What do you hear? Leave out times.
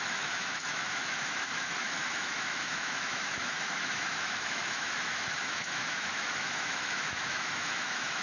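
Heavy rain pouring steadily onto grass, trees and flooded ground.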